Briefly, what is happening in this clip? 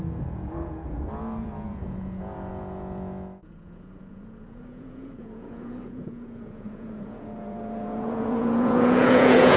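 McLaren 12C twin-turbo V8 engines at speed on a track. The engine note climbs through the revs and drops sharply at each upshift.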